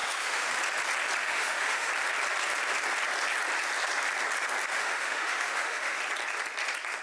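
Audience applauding steadily, dying away near the end.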